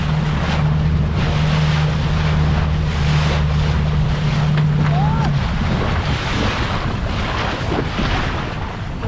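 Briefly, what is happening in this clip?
A small leisure boat's engine runs at a steady low hum under way, with water rushing past the hull and wind buffeting the microphone.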